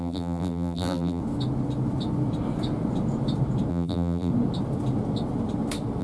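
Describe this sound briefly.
Steady low engine and road noise inside the cabin of a moving three-axle coach.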